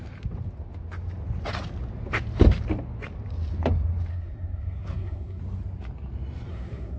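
Getting out of a car and walking to its rear door: scattered clicks, footsteps and handling noise, with one loud thump, a car door shutting, about two seconds in, over a low steady hum.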